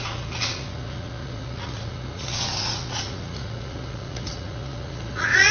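Steady low hum with faint rustling of handling, then about five and a half seconds in a newborn baby starts a short, wavering cry, the loudest sound.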